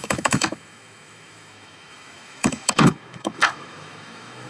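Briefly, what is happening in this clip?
Typing on a computer keyboard: short runs of keystrokes.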